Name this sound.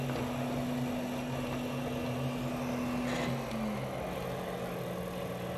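robot vacuum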